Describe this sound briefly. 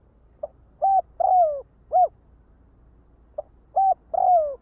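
Spotted dove cooing its flock call.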